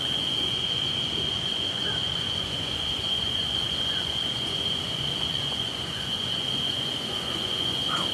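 Crickets calling in a steady, unbroken high-pitched trill over faint background hiss, with one short knock near the end.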